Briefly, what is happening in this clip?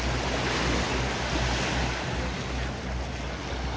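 Beach ambience: small waves washing on the shore and wind, over a steady low engine hum from a boat.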